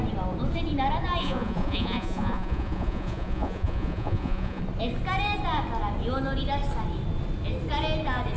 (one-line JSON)
{"title": "yokohama, queens square, moving staircase, announcement", "date": "2011-07-01 12:00:00", "description": "Entering the building from the subway level. A repeated automatic announcement at the moving staircases.\ninternational city scapes - topographic field recordings and social ambiences", "latitude": "35.46", "longitude": "139.63", "altitude": "26", "timezone": "Asia/Tokyo"}